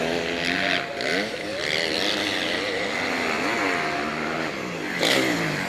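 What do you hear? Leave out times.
Several motocross bikes racing, their engines revving up and down through the gears in repeated rising and falling sweeps.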